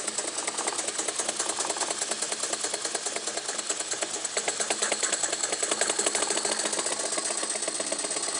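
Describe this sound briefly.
Jensen #50 model steam engine running steadily on steam from its riveted boiler: a fast, even chuffing beat over a steady hiss.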